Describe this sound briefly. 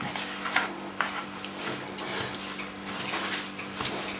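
Potica yeast dough being kneaded and beaten by hand in a plastic bowl: irregular soft slaps and knocks of dough and hand against the bowl, over a faint steady hum. The dough is being worked until it comes away cleanly from the hand and the bowl.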